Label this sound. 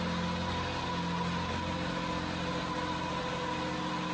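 truck engine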